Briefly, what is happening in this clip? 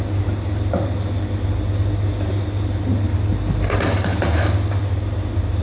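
Kittens' claws scrabbling and scratching at a cardboard box, with scattered scrapes and knocks.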